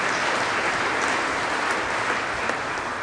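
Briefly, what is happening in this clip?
Audience applause.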